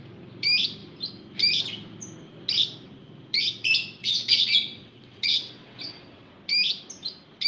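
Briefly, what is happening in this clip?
A flock of lovebirds chirping.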